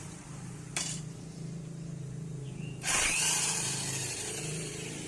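DCA APB20C corded electric impact wrench running on engine-block bolts to loosen them, rather loud. There is a sharp click about a second in, and a louder burst of hammering starts about halfway through, then slowly eases off.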